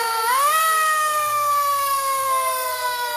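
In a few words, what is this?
siren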